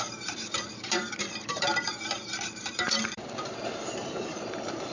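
Metal spoon stirring brine in a saucepan, clinking against the sides of the pot for about three seconds. Then a steady hiss as the brine heats on the burner.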